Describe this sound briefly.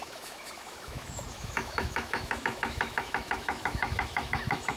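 Knife chopping vegetables on a wooden cutting board.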